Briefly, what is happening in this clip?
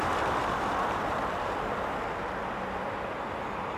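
Vehicle driving on a wet road in the rain.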